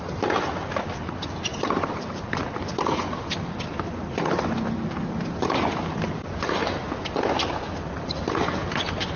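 Tennis rally on a hard court: sharp pops of the ball off the rackets and its bounces, about one every second, over a steady low hum of the stadium background.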